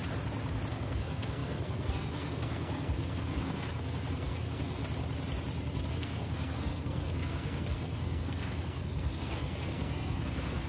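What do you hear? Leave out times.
Wooden motorboat's engine running steadily under way, with water rushing along the bow. A constant low hum over a wash of noise, unchanging throughout.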